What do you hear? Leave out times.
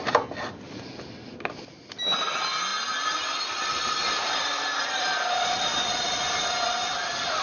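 Metabo MKS 18 LTX cordless metal-cutting circular saw (cold saw) cutting through 12 mm steel plate.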